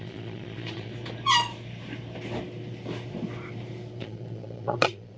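A small dog lets out one short whimper about one and a half seconds in, over a steady low hum. Two sharp knocks come near the end.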